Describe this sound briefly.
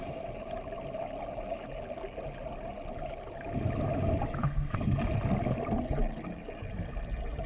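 Underwater scuba breathing.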